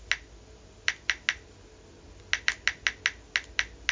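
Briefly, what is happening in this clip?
Typing on a smartphone.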